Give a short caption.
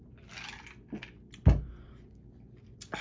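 A man breathing out audibly after swallowing a drink, a few short breathy exhales with small clicks between them.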